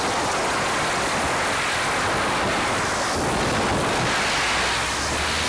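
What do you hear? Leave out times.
Diwali firework burning with a loud, steady hiss.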